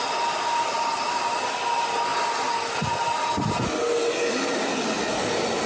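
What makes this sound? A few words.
hair dryer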